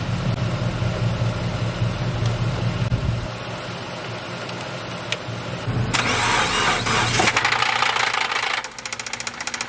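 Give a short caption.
Car engine running through a jump start: a steady idle.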